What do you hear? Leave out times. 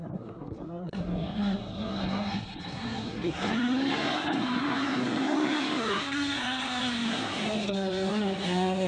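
Ford Escort RS1600 rally car driven hard: the engine revs up again and again, its pitch dropping at each gear change, over the hiss and spatter of tyres on mud and gravel. Several passes follow one another.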